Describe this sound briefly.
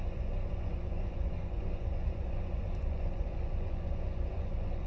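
Volvo B9TL double-decker bus's six-cylinder diesel idling while the bus stands still.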